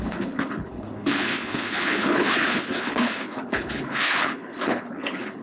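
Intermittent rustling and a few soft knocks of a fabric backpack and shopping bags being handled on a bed.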